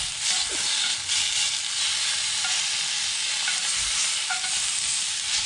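Venison backstrap sizzling steadily as it sears in a smoking-hot cast iron skillet over charcoal, with a few light clinks of metal tongs as the pieces are turned.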